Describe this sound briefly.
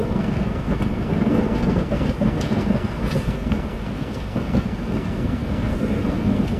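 Heritage first-generation diesel multiple unit running into a station, its underfloor diesel engines running with wheel noise on the rails.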